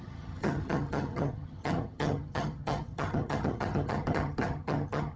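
Rapid hand-hammer blows against brickwork, about four strikes a second, starting about half a second in: bricks being knocked out of a load-bearing brick wall to make an opening.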